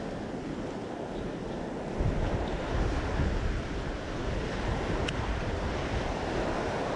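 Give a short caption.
Ocean surf washing in steadily, with wind buffeting the microphone in gusts.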